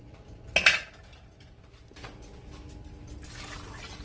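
A single sharp knock against the cooking pot about a second in, then a thick blended mixture poured from a jug into a pot of simmering tea, the pouring sound building steadily over the last couple of seconds.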